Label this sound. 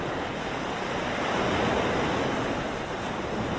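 ocean waves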